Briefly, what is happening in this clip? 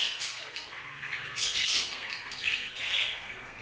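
Budgerigars chirping and chattering in a rapid run of short, high calls.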